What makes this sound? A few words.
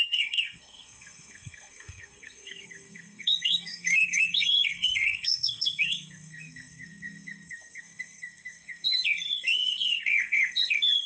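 bird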